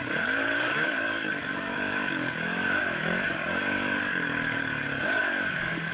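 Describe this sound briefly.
Dirt bike engine revving up and down over and over as the throttle is opened and closed.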